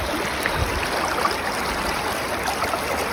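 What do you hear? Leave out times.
River water flowing over rocks in the shallows, a steady rush of moving water.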